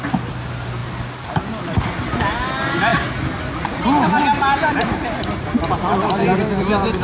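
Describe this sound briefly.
Volleyball being hit by players' hands and forearms in a casual outdoor game.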